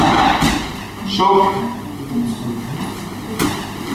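A person thrown onto a padded training mat, landing at the very start with one loud thud as he breaks his fall.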